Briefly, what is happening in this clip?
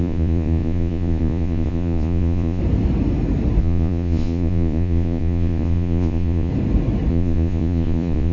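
Steady low rumble of an airliner's engines and rushing air heard inside the passenger cabin during the descent, with a few faint brief clicks.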